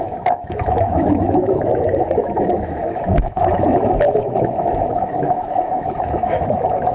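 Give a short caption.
Underwater ambience heard through an action camera's waterproof housing: a steady, muffled rush of water and bubbling, with a few sharp clicks or knocks scattered through it.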